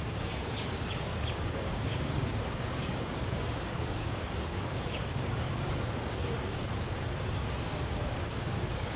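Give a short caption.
Steady chorus of insects droning at two high pitches.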